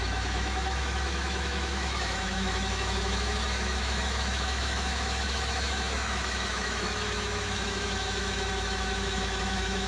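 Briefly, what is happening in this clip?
2008 Dodge Ram 1500's drivetrain running in gear at road speed with the rear wheels off the ground: the driveshaft and rear differential turning, with the Hemi V8 running beneath, a steady noise carrying several held tones that drift slowly up and down in pitch. The owner takes it for a developing rear-differential noise that a fluid change has not cured.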